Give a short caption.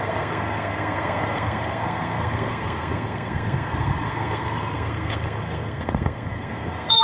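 Steady rushing outdoor background noise.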